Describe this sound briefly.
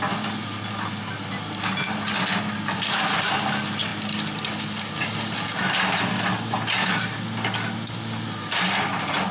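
Hitachi EX200 hydraulic excavator's diesel engine running steadily while its bucket tears into a wood-frame house, with several bursts of wood splintering and siding and roofing crashing down.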